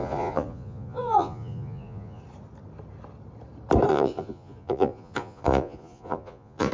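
Handling noise from a hand puppet and toys bumping and rubbing against the recording phone: a run of sharp knocks and rustles in the second half, after a short squeal that glides down in pitch about a second in.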